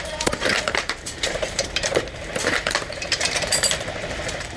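Scattered sharp clicks and snaps, several a second at times, the loudest about half a second in and again near two seconds in: airsoft guns firing and BBs striking hard surfaces.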